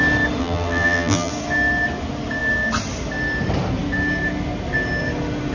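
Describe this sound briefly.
Concrete mixer truck reversing.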